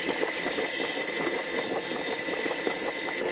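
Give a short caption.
Vapor honing cabinet's blast nozzle spraying a wet slurry of air, water and fine silica media onto an aluminum carburetor body: a steady hiss that shifts a little a couple of times as the part is turned under the spray.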